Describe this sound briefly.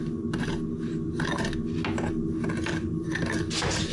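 Spoon clinking and scraping in a small glass bowl while stirring sugar and cinnamon together.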